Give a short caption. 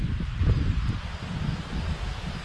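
Wind buffeting the microphone outdoors.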